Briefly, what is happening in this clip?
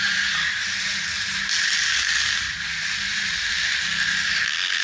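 Small electric gear motors of a homemade RC car whirring with a gear grind as it drives. They run steadily for most of the time, rising and falling with the throttle.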